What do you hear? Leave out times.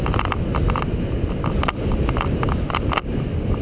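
Bicycle riding fast on a concrete velodrome track, heard from a camera riding along: a steady rumble of wind on the microphone and tyres on concrete, with frequent short ticks and knocks.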